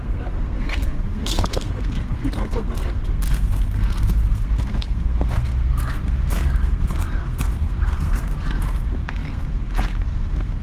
path, Shoseien, Kyoto - ...
garden sonority, steps, gravel path